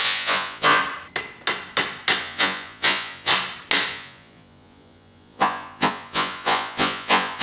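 Rapid metal-on-metal strikes, each ringing briefly, from tools worked against the tight exhaust valve springs and keepers in a Willys 134 F-head engine block, with a valve spring compressor. Two runs of about ten strikes each come at two to three a second, with a pause of about a second and a half in the middle.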